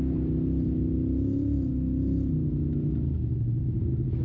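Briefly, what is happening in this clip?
Side-by-side UTV engine running under load over rough trail, its pitch rising and falling with the throttle, with a few sharp knocks from the machine over the rocks.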